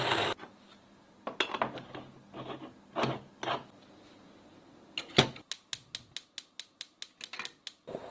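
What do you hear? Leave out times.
Making stovetop coffee in a Bialetti Moka Express. A few knocks and clinks come first.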